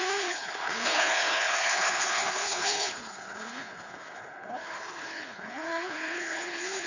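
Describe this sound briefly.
Nitro Star F4.6 glow engine of a 1/8-scale HPI Nitro Trophy truggy revving up and down over and over as the truck is driven and drifted.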